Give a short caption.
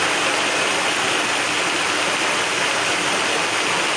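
Steady, even noise of print-finishing machinery running, the hum and rush of paper-handling machines on a production line.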